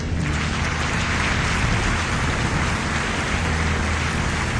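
Steady rushing wind and road noise from a motorcycle ride, with a low steady hum beneath.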